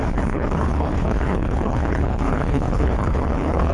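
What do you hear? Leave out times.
Single-engine light aircraft's piston engine and propeller droning steadily in flight, heard loud from inside the cockpit, a deep constant hum under rushing noise.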